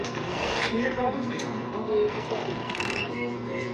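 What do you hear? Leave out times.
Hercules HE 360-5 five-thread industrial overlock machine sewing a test seam in chiffon, in two short runs of whirring stitching over the steady hum of its motor. The seam is a check of the rear chain-stitch tension, which has just been tightened.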